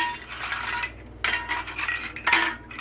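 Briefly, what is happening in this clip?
Sea snail shells dropped one after another into a stainless steel bowl, clattering against the steel and against each other. The clinks come at an irregular pace, some leaving a brief metallic ring from the bowl.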